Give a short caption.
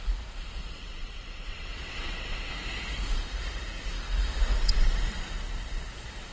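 Sea waves breaking and washing on a pebble beach.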